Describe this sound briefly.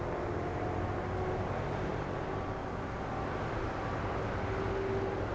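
Steady outdoor din: a low rumble of traffic with a faint murmur of people around.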